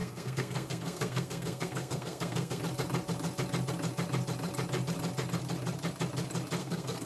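Computerised embroidery machine, casing off, stitching steadily in its hoop: a steady motor hum under a rapid, even ticking of needle strokes. It is a test stitch-out after the machine has been re-adjusted in repair.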